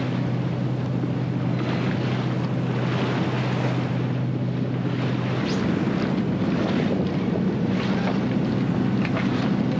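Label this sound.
wind and waves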